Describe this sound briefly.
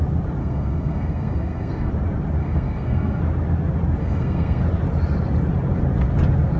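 Steady road and engine noise heard inside a moving car's cabin.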